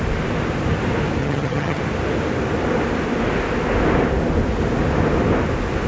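Steady low roar of the erupting Fagradalsfjall volcano, lava surging in its crater, swelling slightly about three and a half seconds in.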